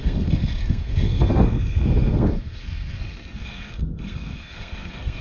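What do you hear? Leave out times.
Spinning reel being cranked, a steady whir with a thin tone, while gusts of wind rumble on the microphone.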